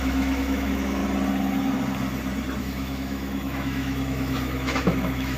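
Hyundai R80-7 mini excavator's diesel engine running steadily while it digs, with a single sharp knock about five seconds in.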